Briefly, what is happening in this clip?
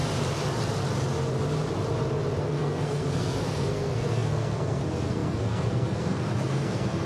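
Engines of a field of super stock dirt track race cars running at race pace around the oval, a continuous loud drone that swells and fades several times as cars pass the grandstand.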